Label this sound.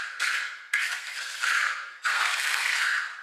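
trowel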